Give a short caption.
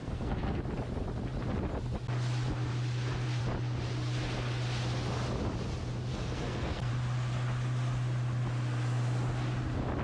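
Motorboat under way at speed: the engine's steady low hum under the rush of water along the hull and wind buffeting the microphone.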